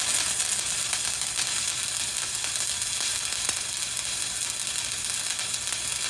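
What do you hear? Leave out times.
Stick (shielded metal arc) welding.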